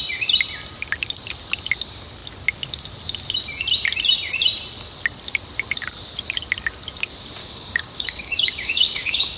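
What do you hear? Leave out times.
Small woodland stream trickling and splashing over rocks, with a steady high insect drone.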